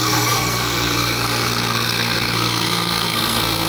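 Tractor diesel engine running steadily at a constant pitch, hauling a loaded straw trolley up a slope.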